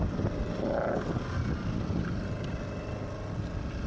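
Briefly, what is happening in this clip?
Small fishing boat under way at sea: a steady low drone of its motor mixed with water rushing along the hull and wind on the microphone.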